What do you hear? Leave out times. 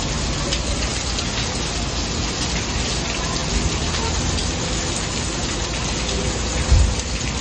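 Heavy rain pouring steadily onto a flooded parking lot and parked cars, an unbroken hiss of falling water.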